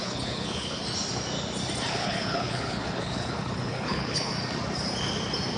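Basketball game on an indoor court: a ball bouncing and many short, high sneaker squeaks over a steady background hubbub.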